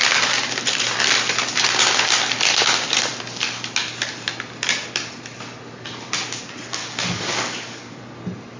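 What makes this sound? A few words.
paper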